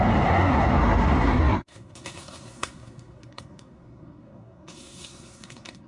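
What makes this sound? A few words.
plastic wrapper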